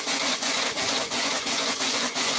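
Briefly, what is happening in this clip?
Dog treadmill running with a dog sprinting on it.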